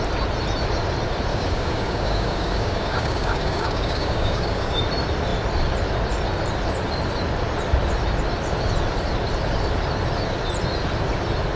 Soundscapes > Nature
Beginning of March
See: that what happens if you don´t keep your recording diary up-to-date. So what I can tell you is, that the recording was done on the 5th of March 2023 (roll on springtime) and that it might have been a flock of waxwings. Sony PCM-D50
birdsong, field-recording, march, spring, waxwings